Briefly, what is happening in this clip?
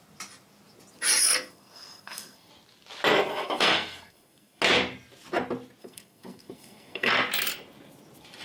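Steel workshop sounds in short separate bursts, about a dozen in all: metal parts clinking, scraping and being handled.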